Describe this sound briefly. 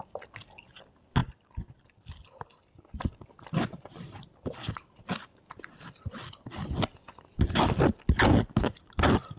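Close-miked chewing and crunching of mouthfuls of fried rice eaten by hand, with wet mouth clicks. It comes in bouts.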